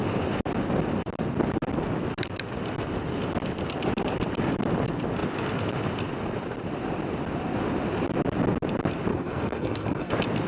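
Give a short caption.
Wind buffeting a helmet-mounted camera's microphone during a downhill ski run, mixed with the steady hiss of skis on packed snow, and a couple of sharp clicks.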